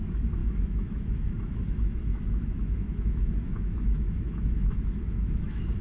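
Steady low rumble inside the passenger cabin of a Boeing 737-800 taxiing, from its CFM56 engines at low thrust and its wheels rolling on the taxiway, with a few faint clicks.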